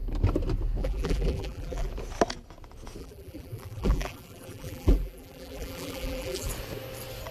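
Pickup truck's engine rumbling as it pulls onto the grass shoulder, falling away about two seconds in. Then light metallic rattling and three sharp knocks, a second or so apart.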